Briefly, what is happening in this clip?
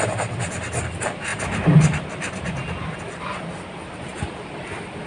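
Felt-tip sketch pen scratching faintly across card paper in quick colouring strokes.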